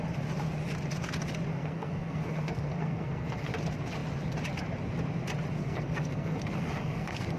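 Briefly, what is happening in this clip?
Masking tape and paper being peeled off a freshly airbrushed motorcycle fuel tank: scattered crinkles and ticks over a steady low hum.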